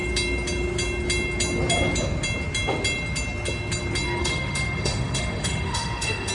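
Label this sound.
freight train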